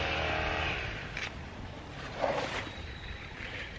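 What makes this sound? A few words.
engine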